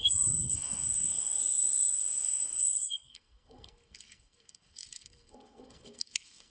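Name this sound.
whistle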